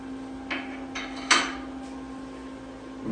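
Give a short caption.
A few sharp metal clicks and knocks as locking pins are set into the lift table's frame.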